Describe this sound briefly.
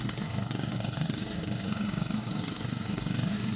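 Ride-on lawn mower's engine running steadily while mowing.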